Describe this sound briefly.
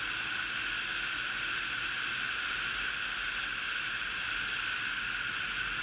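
Motorcycle riding at speed, heard from a bike-mounted camera: a steady rush of wind over the microphone, with the engine's hum underneath slowly climbing in pitch.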